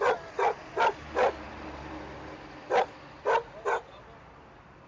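A dog barking loudly: five quick barks, a pause of about a second and a half, then three more.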